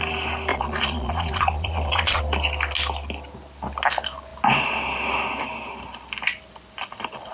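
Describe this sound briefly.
Close-up chewing and biting of roast chicken, with many sharp wet mouth clicks and smacks.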